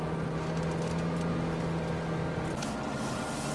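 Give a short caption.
Steady engine hum and road noise heard from inside a moving minivan's cabin.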